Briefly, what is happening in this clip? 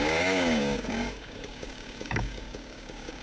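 Dirt bike engine pulling away and revving up and down repeatedly under throttle, with scattered knocks and clatter from the bike riding over rough ground.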